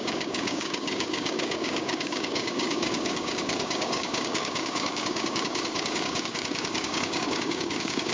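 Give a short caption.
Live-steam scale model of ET&WNC No. 12, a 4-6-0 ten-wheeler, running down the track with a fast, even beat of exhaust chuffs from the stack.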